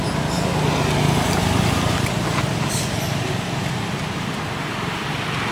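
Steady outdoor background noise: a low rumble with a hiss over it and a few faint ticks.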